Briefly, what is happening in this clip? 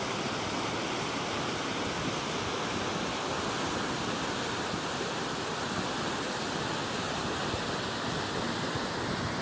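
Floodwater rushing over a lake's concrete spillway after heavy rain, a steady noise of falling, churning water.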